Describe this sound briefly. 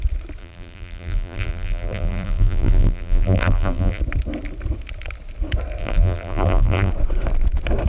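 Muffled underwater sound from a submerged camera moving over a reef.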